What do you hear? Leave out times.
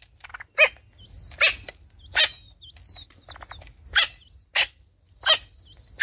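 Natal spurfowl pecking seed from a plastic bottle feeder.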